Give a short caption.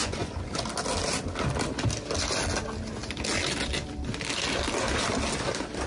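Christmas wrapping paper being torn and crumpled off a gift box by hand, in quick irregular rips and rustles.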